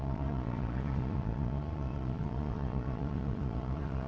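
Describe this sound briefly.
Large car ferry's diesel machinery running, heard on its open deck: a steady low hum with several steady tones above it.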